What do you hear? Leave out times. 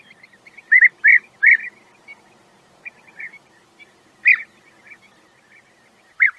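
European bee-eater calls.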